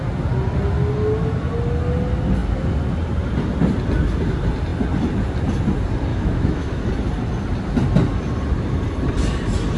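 2022 Kawasaki R211A subway train running on rails, with a steady low rumble of wheels on track. Its motor whine rises in pitch over the first couple of seconds as the train picks up speed, and there are a few clattering knocks from the track joints.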